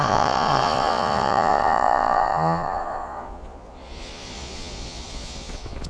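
A man's long, audible exhale out through the mouth for about three and a half seconds, then a quieter, breathier inhale in through the nose for about two seconds.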